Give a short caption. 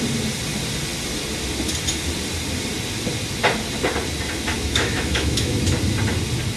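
Hot freshly cast metal ingots sitting on a block of ice, giving a steady hiss of steam.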